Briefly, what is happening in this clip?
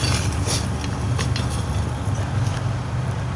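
Charcoal briquettes being scraped up from a fire pit with a small metal shovel and tipped onto a cast-iron Dutch oven lid. Repeated clinks and knocks of coals on metal.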